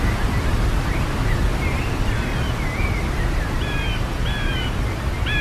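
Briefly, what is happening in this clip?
Steady rushing of a waterfall.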